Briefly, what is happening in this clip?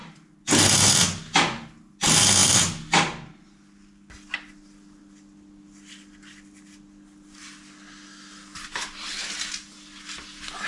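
Electric welder tacking steel in short bursts of arc crackle.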